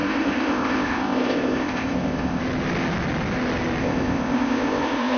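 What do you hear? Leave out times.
Triumph Daytona 675 inline-three engine heard on board at racing speed over a steady wind rush.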